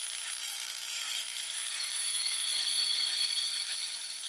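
Homebuilt 7 MHz (40-metre) regenerative receiver's speaker giving out band noise: a steady hiss with faint crackle and several thin, steady whistling tones.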